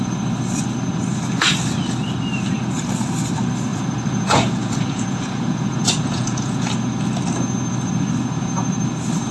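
Four sharp, brief knocks over a steady low background, the loudest about one and a half seconds in and the others near the middle and near the end. They come from oil palm fruit bunches being struck with a metal spike and handled onto a pickup's loaded bed.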